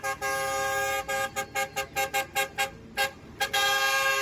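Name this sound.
bus horn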